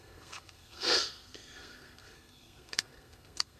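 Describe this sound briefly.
Stone arrowhead being pressure-flaked on a leather pad.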